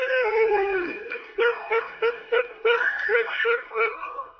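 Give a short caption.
Spectators laughing loudly: a long, high falling exclamation.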